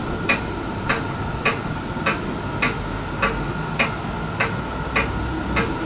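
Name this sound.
ticking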